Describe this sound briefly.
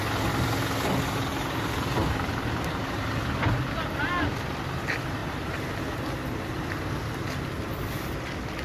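Slow, jammed traffic in a crowded parking lot: car and van engines running, with voices in the background.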